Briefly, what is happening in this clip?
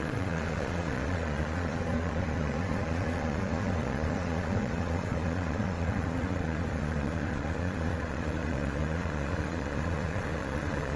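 New Holland CR10.90 combine harvester, its FPT Cursor 16 six-cylinder diesel, running steadily under load while harvesting: a continuous engine and threshing drone with a low hum, easing a little in loudness over the stretch.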